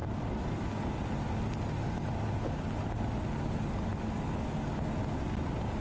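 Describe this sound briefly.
Five Suzuki 250 HP V6 four-stroke outboards running steadily at planing speed, their engine drone mixed with the rush of the wake and wind.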